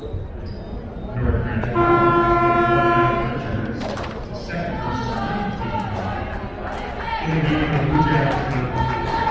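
Gym scoreboard horn sounding once, a steady buzz lasting about a second and a half, about one and a half seconds in. Basketball bounces and voices echo around it in the gym.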